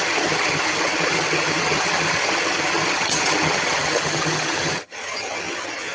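A single air rifle shot, one sharp crack about three seconds in, over a steady background hiss. The hiss cuts out for a moment near six seconds and comes back a little quieter.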